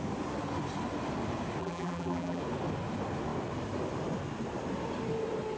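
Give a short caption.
London Underground Jubilee line 1996 Stock train running with steady wheel rumble and clatter and an electric traction-motor whine that rises in pitch as it pulls away.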